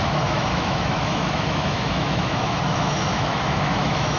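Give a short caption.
Consolidated B-24 Liberator (LB-30) on landing approach.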